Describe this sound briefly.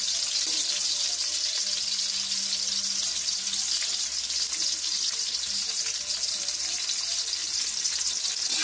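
Ginger and onion sizzling in hot oil in a metal wok: a steady frying hiss, with a few sharp clicks and taps of a metal spatula against the pan, a cluster of them late on.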